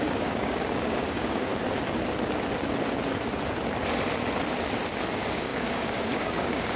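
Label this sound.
rain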